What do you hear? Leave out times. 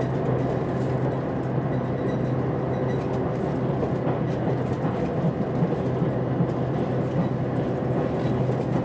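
Steady running noise inside the cabin of a JR Shikoku 2000 series diesel limited-express train: a low, even engine drone and wheels rolling on the rails, with occasional faint clicks of rail joints.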